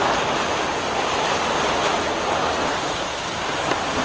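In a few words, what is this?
rain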